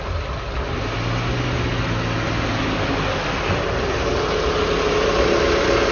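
A motor vehicle's engine running steadily and slowly getting louder, with a low hum in the first half and a higher-pitched drone taking over in the second half.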